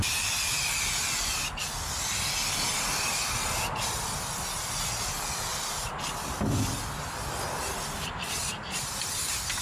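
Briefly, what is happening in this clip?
Aerosol can of truck bed liner paint hissing as it is sprayed in bursts.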